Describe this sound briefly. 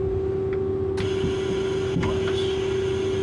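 Steady electrical hum of TGV cab equipment.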